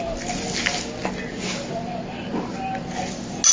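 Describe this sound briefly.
Metal spoon clinking and scraping against a stainless steel mixing bowl and a ceramic bowl while chopped vegetables are scraped into minced pork filling and stirred.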